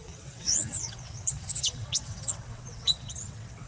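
Baby long-tailed macaque crying: a run of short, very high-pitched squeals, each rising and falling in pitch, starting about half a second in and coming in quick clusters.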